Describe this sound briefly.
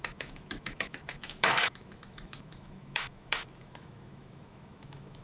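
Hands unpacking a plastic model kit: paper and plastic packaging rustling and crinkling, with many sharp clicks and taps of parts and box.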